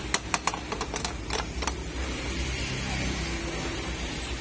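A quick run of light clicks and taps in the first two seconds, from hands working the wires and sliding an insulating sleeve over a twisted wire joint inside a rice cooker's plastic housing. After that only a steady low hum is left.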